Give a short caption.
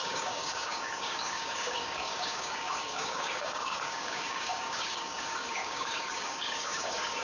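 Hot-spring water trickling and dripping into an open-air bath, a steady stream of small drips and splashes with no single loud event.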